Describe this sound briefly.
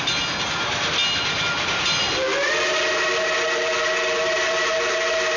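Steam locomotive 425's chime whistle blowing two long blasts.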